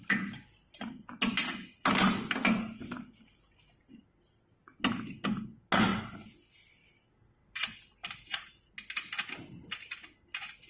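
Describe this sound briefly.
Metal clicks, clinks and rattles of bolts, washers and steel frame parts of an elliptical trainer being handled and screwed together, in irregular bursts with short pauses.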